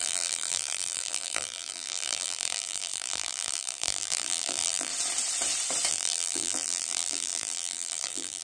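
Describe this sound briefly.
Green chillies, garlic, curry leaves and onion sizzling in hot sesame oil in a pan. The sizzle starts suddenly as they go into the oil and gradually eases, while a wooden spatula stirs them with frequent scraping clicks against the pan.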